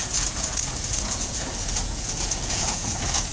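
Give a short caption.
Plastic tricycle wheels rolling over asphalt, a continuous scattered rattle and crackle.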